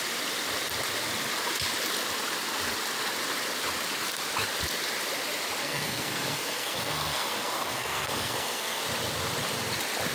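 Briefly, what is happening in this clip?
Small forest stream running over rocks: a steady rush of water, with a couple of sharp clicks.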